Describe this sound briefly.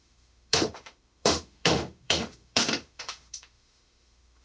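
Claw hammer knocking leftover slat stubs off wooden pallet rails: sharp wooden knocks in runs of blows.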